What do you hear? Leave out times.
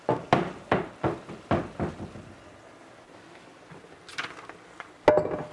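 Dishes clattering and knocking in a lower kitchen cabinet as a glass casserole dish is pulled out.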